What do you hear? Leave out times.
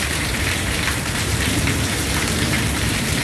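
Steady heavy rain: a dense, even hiss of falling drops, with many small drop impacts close by.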